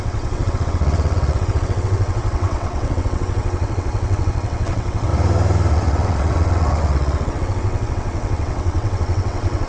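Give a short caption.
Hunter Maverick 500 motorcycle engine running steadily at low speed, with three brief throttle openings.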